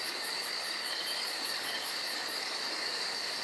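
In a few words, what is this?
cricket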